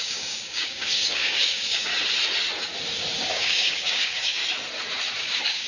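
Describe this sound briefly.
Compressed air hissing from an air-gun nozzle on a coiled air line, blowing water off a freshly washed motorcycle. The hiss is continuous and swells and fades as the nozzle moves over the bike.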